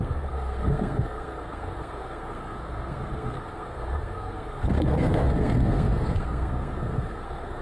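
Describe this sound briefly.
Car running slowly, heard from inside the cabin: a steady low engine and road rumble, with several louder noisy swells.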